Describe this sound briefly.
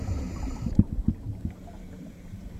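Underwater recording.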